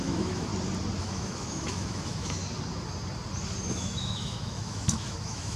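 A motor vehicle's engine running steadily in the background, a low hum, with a single sharp click about four and a half seconds in and faint high chirps scattered through.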